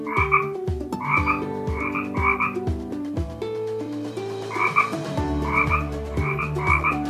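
Frog croaking: short croaks in quick clusters of two or three, repeating about once a second over a deeper pulsing background.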